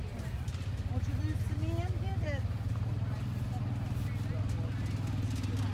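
An engine running at a steady, even idle with a low hum, with faint distant voices about one and a half seconds in. At the very start, a louder indoor din cuts off suddenly.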